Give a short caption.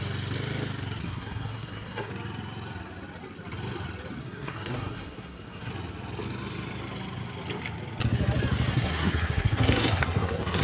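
Small single-cylinder scooter engine running steadily.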